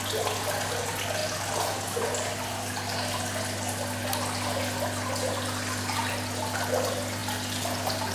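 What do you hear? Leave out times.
Water thread curtain fountain running: water trickling down the vertical threads and pattering into its stainless-steel trough in a steady stream, over a steady low hum.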